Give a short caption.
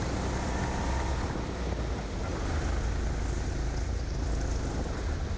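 Sodikart rental go-kart driven at speed around the track, its motor running under load and mixed with wind rush on the onboard microphone.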